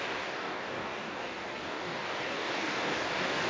Montdardier, France - Wind in a fir
Wind is playing with the only fir of this small mountain. This makes powerful squall.
1 May 2016